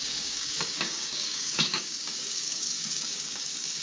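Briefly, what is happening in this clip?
Oyster mushrooms searing in butter in a stainless steel skillet: a steady high sizzle with a few sharp crackles.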